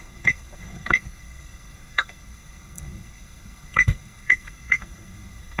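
Keys being typed one at a time on an Oric-1 computer keyboard, about seven short sharp clicks at an uneven typing pace, two of them close together about four seconds in.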